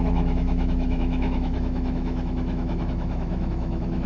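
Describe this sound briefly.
A steady low mechanical hum with several held tones from a train standing some way down the line.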